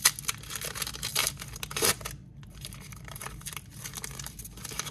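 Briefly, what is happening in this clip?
An Upper Deck hockey card pack's silver foil wrapper being torn open and crinkled in the hands.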